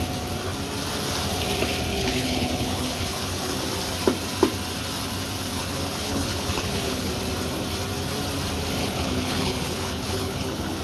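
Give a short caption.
Shark Navigator vacuum cleaner running with its brushroll spinning.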